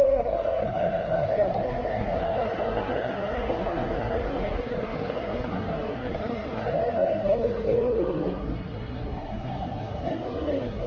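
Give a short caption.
Electric scooter motor whining as it rides.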